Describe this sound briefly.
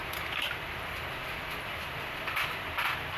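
Several short metal clinks and taps as a flat screwdriver pries at a steering rack's pinion housing and the pinion shaft is pulled out, over a steady low hum.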